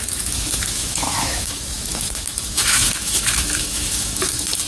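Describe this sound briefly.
Frogs roasting on stick skewers over wood embers, the fire crackling and popping in rapid, irregular snaps.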